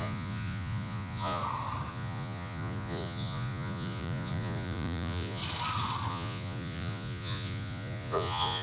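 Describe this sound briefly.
Egg-dipped bread slices frying in melted butter in a nonstick pan, a soft steady sizzle.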